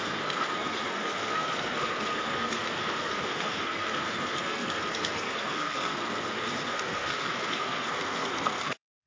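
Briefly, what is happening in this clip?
Steady rush of flowing floodwater, with a constant high whine running through it.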